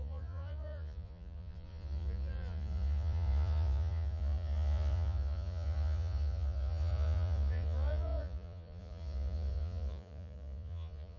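Jeep Cherokee XJ engine working under load as the vehicle crawls up over boulders. Its low rumble swells and holds for several seconds, eases off briefly about three-quarters of the way through, then picks up again. Short bursts of voices are heard over it.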